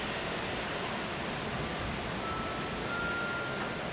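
Steady rushing noise on a wet station platform as a JR 105 series electric train starts to pull out, with a faint high tone about halfway through that steps up slightly in pitch.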